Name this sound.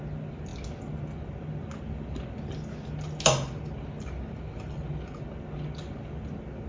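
cutlery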